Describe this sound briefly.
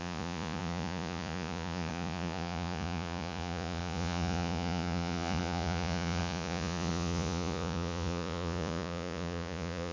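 A bus driving through deep floodwater.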